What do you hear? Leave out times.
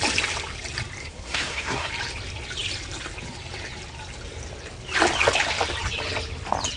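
Water in a tub being stirred and splashed, with dripping and trickling between irregular splashes.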